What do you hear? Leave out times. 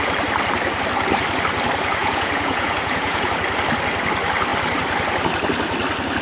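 Shallow stream flowing over rocks, a steady rushing and babbling, with occasional light clicks.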